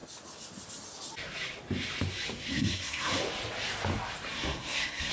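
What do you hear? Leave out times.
Metal parts of an old electric fan motor being handled by gloved hands.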